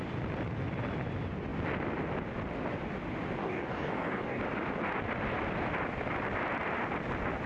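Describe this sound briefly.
Strong wind buffeting the microphone: a loud, steady rushing noise with no let-up.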